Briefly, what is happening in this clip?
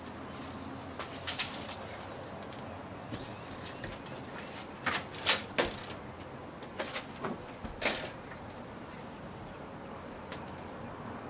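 Scattered sharp clacks and knocks of a metal screen-door side profile being handled and set against a door frame, over a steady background hiss.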